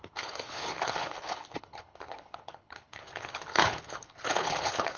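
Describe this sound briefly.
Small plastic building bricks clattering and rattling against one another as hands pour them out and spread them over the table, mixed with the crinkle of the plastic parts bag.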